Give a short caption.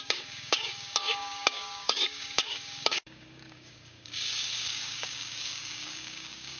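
Metal spatula scraping and clicking against a thin metal wok over hot oil, the wok ringing with each strike.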